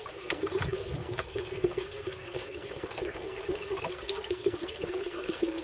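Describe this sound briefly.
Water from a pipe outlet pouring into a koi pond, splashing and gurgling steadily with a wavering, bubbling tone.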